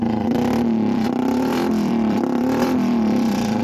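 Royal Enfield Bullet's single-cylinder engine running with its exhaust blown through the metal trumpet of a PA horn loudspeaker tied to the silencer. The result is a really loud, steady drone with a strong tone whose pitch rises and falls slightly.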